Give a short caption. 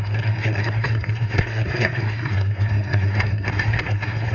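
Off-road race vehicle driven across rough desert terrain, heard from inside the caged cab: a steady, low engine note under constant rattling and knocking from the chassis and the rough ground.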